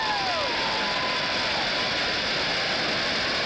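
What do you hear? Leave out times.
Dense, unbroken crackle of firecrackers going off, loud throughout.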